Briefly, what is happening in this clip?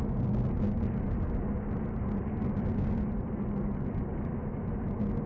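Car driving at steady speed: continuous engine and tyre-on-road noise, a low rumble with a steady hum that holds even throughout.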